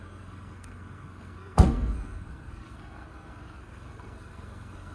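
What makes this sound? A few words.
car tailgate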